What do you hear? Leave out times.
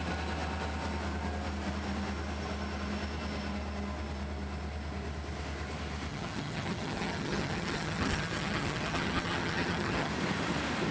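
Freight train led by EMD diesel locomotives approaching and passing.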